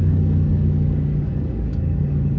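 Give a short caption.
Airbus A321 airliner on its takeoff roll, heard inside the cabin: a loud steady rumble of the jet engines at takeoff thrust and the wheels running on the runway.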